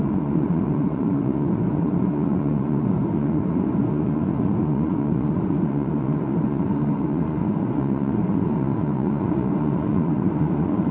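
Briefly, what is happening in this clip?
Steady roar of jet engines and rushing air inside an airliner cabin during the climb after takeoff, deep and even throughout.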